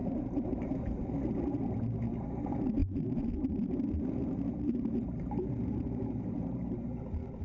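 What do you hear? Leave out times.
Muffled, steady low rumble of swimming-pool water heard through a camera held underwater.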